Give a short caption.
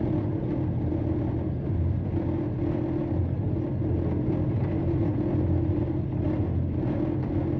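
Inside the cab of a ZCUP-30 diesel-electric locomotive running along the line: the diesel engine's steady drone mixed with the rumble of wheels on track, unbroken throughout.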